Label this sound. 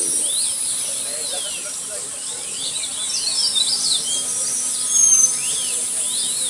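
birds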